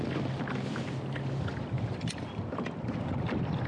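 Wind buffeting the microphone and choppy water lapping against a plastic kayak hull, with a few sharp ticks scattered through.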